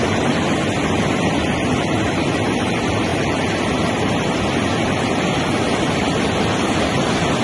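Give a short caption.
Steady rush of a waterfall and river in heavy flood, water pouring over the falls and surging across a submerged walkway in an even, unbroken noise.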